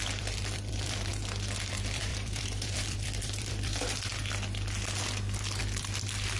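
A dog chewing and nibbling at a fleece blanket in its bean-bag bed, making a fine, continuous crinkling and rustling over a steady low hum.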